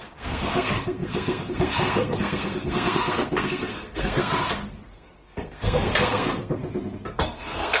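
Hand plane set tight for fine finishing cuts, shaving the face of a softwood timber in long smoothing strokes. Two long passes with a short pause about halfway through.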